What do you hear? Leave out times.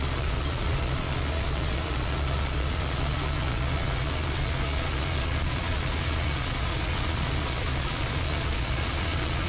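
Motorboat engine running at a steady, unchanging pitch, with water rushing past the hull.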